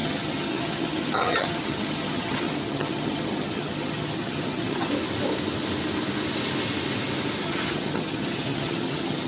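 Papaya chunks and meat sizzling in a nonstick wok over a gas burner, with a steady hiss, while a spatula stirs and scrapes through them. A sharp clatter about one and a half seconds in is the loudest sound.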